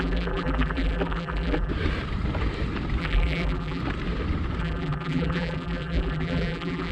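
Steady wind rumble on the camera's microphone, over the light crunch and rattle of mountain bike tyres rolling on a dirt and gravel trail.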